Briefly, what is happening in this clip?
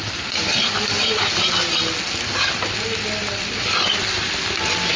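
Potato cubes sizzling in hot oil in a black pan while a metal spatula stirs and turns them, scraping the pan now and then over the steady sizzle. The potatoes are roasting toward crisp and turning over without sticking.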